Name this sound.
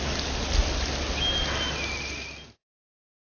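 watering can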